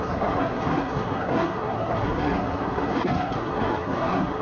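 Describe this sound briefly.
Inside a moving KiHa 110 series diesel railcar: steady running rumble of the wheels and underfloor diesel engine, with the regular clickety-clack of wheels over rail joints.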